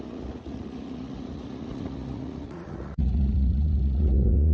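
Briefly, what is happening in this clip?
Motorboat engine running steadily with the churn of its wake.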